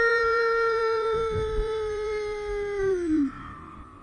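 A woman's long, high-pitched excited cry held on one steady note for about three seconds, sliding down in pitch as it trails off.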